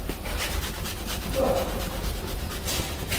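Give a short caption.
A towel rubbing briskly up and down a horse's wet lower leg in quick, scratchy strokes, over a steady low hum.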